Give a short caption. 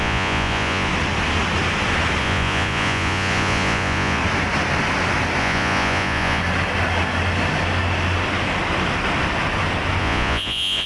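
Steady street traffic: engines and tyres of passing trucks, cars and motorcycles.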